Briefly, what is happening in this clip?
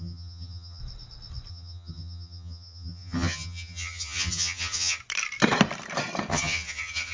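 Spray-paint stencil work.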